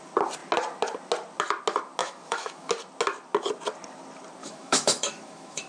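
Grated carrot being knocked out of a plastic grater box into a stainless steel mixing bowl with chopsticks: a quick run of light clicks and knocks as the box and chopsticks tap against the bowl. A louder clatter comes about four and a half seconds in.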